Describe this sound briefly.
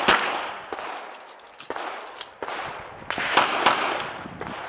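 Rapid gunshots fired in quick pairs and short strings, with brief pauses between groups, each shot echoing.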